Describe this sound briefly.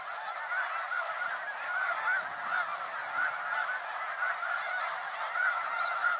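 A large flock of snow geese feeding on dry corn stubble: a constant din of many overlapping calls, over a static-like crackle of their bills pecking food off the stubble.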